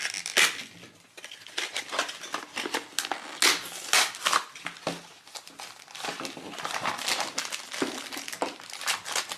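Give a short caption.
Stiff plastic toy packaging and cardboard crinkling and crackling in the hands as a capsule package is pulled from its box and worked open.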